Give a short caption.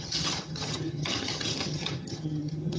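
Paper courier waybill and plastic packaging crinkling as hands handle them.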